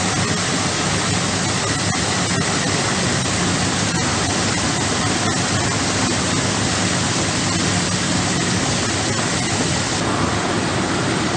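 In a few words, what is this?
running water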